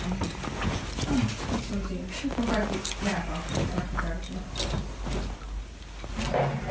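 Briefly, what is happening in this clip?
Muffled voices in the background while a beagle digs and noses at a blanket on a bed, with soft rustling and scratching of the fabric.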